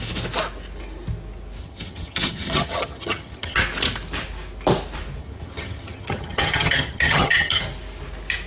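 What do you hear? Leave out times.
Kitchen handling sounds: scattered clacks and knocks of a hand-held lemon squeezer, utensils and glassware on the counter as lemon halves are pressed, with a few short rustling scrapes in between.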